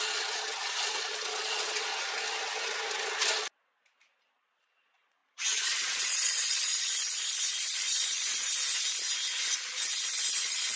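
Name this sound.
angle grinder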